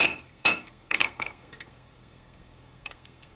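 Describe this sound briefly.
Hand hammer striking a hot steel drive hook held in tongs on the anvil face.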